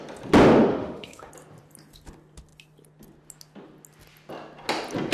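Two loud echoing impacts, one about half a second in with a long fading tail and another near the end. Between them come sparse water drips over a faint steady low hum.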